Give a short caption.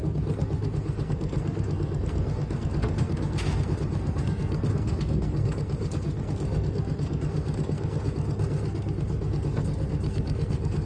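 Fishing boat's engine running steadily with a fast, even low throb. A few sharp knocks sound over it.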